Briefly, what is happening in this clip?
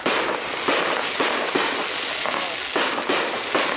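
Fireworks display.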